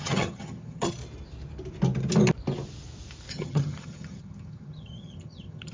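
Aluminium pot and lid handled on an iron stove top: a few metal knocks and clinks, the loudest between one and a half and two and a half seconds in. A bird gives a brief wavering call near the end.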